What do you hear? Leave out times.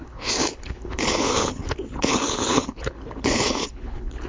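Close-miked eating of ramen noodles.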